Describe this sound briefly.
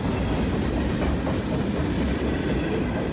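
Freight train of empty centerbeam flatcars and boxcars rolling past at close range.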